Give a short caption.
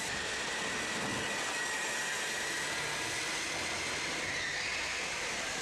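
Indoor racing go-karts passing on the track: a high motor whine that wavers slightly in pitch, over a steady noisy rush.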